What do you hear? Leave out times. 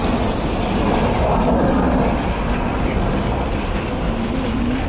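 Outdoor crowd ambience.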